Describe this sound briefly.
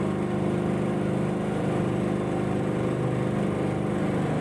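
Small outboard motor running steadily, driving an aluminium boat along at cruising speed.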